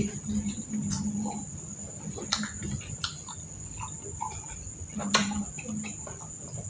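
A steady high-pitched cricket trill runs underneath, with about six sharp clicks and taps of metal forks on a plastic container and plates as food is picked up; the loudest click comes about five seconds in.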